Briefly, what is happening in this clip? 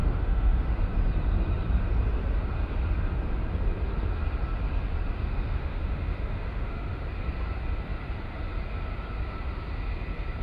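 Four-engine Boeing 747 jet departing, a deep steady engine rumble that slowly fades as it moves away, with faint whining engine tones above it.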